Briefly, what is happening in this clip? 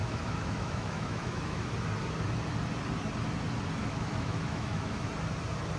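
Air conditioning running inside an enclosed Ferris wheel gondola: a steady, deep rushing hum that holds even throughout.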